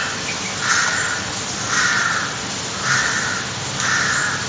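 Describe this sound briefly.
Black crow cawing.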